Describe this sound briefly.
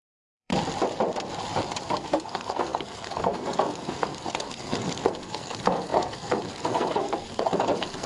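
Heavy hail pelting down: a dense, continuous clatter of countless hailstones striking hard surfaces.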